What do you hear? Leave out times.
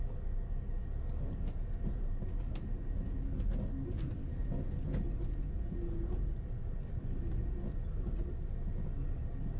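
A bus driving on a rough, partly unpaved road, heard from inside the cabin: a steady low engine drone and road rumble with frequent short rattles and knocks from the body.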